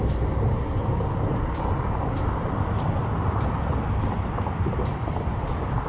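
Steady low outdoor rumble, heaviest in the bass, with a few faint ticks scattered through it.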